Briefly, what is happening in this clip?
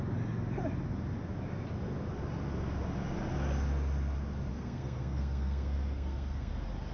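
A motor vehicle's engine running close by.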